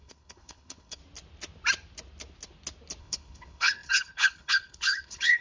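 Bắc Hà xù puppies yapping in short, high-pitched, squeaky yelps: one about two seconds in, then a quick string of them near the end. A rapid run of light clicks goes on underneath.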